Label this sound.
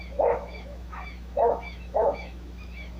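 animal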